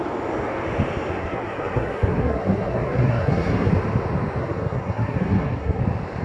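Twin-engine jet airliner, a Boeing 737, rolling fast along the runway: steady jet engine noise over a deep rumble, swelling slightly in the middle and fading away near the end.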